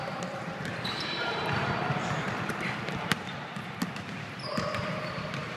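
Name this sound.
basketball game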